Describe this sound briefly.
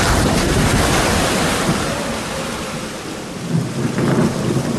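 Thunder rolling over steady rain, with long low rumbles that swell and fade.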